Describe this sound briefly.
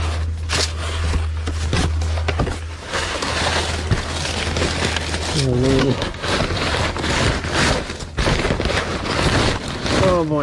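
Gloved hands rummaging through a cardboard box of loose papers: paper and cardboard rustling and crinkling.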